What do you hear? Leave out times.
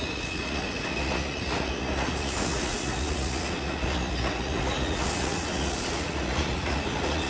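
New York City Subway Bombardier R142 train running along the station platform, with a loud steady rumble of wheels on rail.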